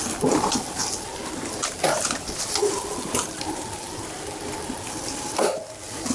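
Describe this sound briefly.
E-mountain bike climbing a leaf-covered dirt trail under Bosch Gen 4 Performance motor assist.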